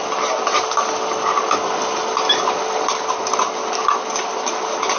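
A metal spoon scraping and clinking against a steel bowl as thick green herb paste is emptied into a kadai, with irregular taps and the sharpest clink about four seconds in. Under it, the pan's faint sizzle and a steady low hum.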